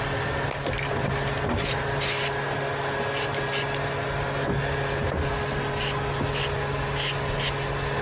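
Aerosol can of 3M rubber and vinyl spray adhesive hissing in short bursts, about eight quick sprays in pairs. Under it runs a steady low hum, with a few soft knocks.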